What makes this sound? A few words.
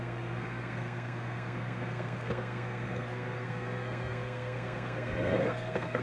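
fan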